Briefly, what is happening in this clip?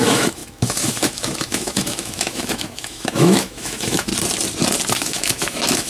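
A folding knife blade slicing through a plastic mailer bag, with the plastic crinkling and rustling under the hands.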